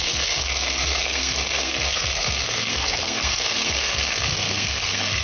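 Freshly added sliced onions sizzling in hot mustard oil in a kadai, a steady frying hiss, with a spatula stirring and scraping now and then.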